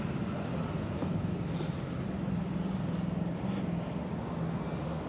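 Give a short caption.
Traffic noise on a town street: a steady low engine hum over a constant hiss.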